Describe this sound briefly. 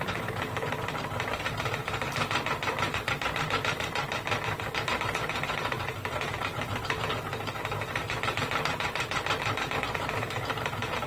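Wooden treadle spinning wheel running steadily as wool is spun, a continuous, evenly rhythmic mechanical rattle from the turning wheel and its treadle.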